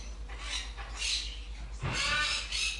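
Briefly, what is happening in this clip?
Young Timneh African grey parrot calling in a string of short, high squawky chirps while having its head stroked.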